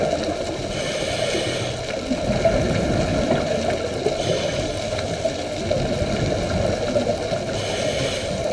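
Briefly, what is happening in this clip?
Scuba diver breathing through a regulator underwater.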